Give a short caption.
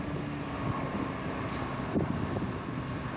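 A motorbike's engine running steadily while riding along a street, heard with wind and road noise.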